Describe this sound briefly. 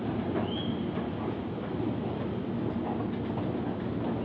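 Commuter train running, heard from inside the carriage: a steady low rumble of the moving train.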